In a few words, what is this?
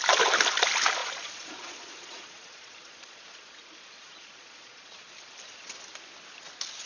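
water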